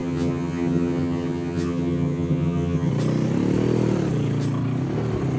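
ATV (quad) engine running under load as it ploughs through deep muddy water, its pitch rising to a rev about three and a half seconds in and then easing off.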